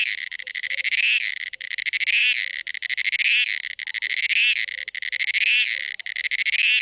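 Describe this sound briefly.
Cicada calling.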